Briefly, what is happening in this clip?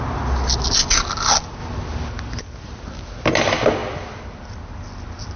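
Electrical tape being pulled off the roll and wrapped around a crimped wire splice: several short tearing pulls.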